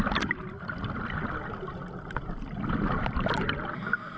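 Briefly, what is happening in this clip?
Scuba diver breathing through a regulator underwater.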